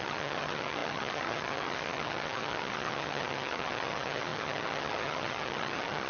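Mountain stream rapids: a steady, even rush of flowing water.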